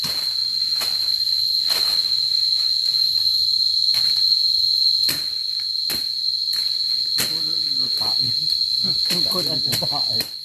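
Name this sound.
insects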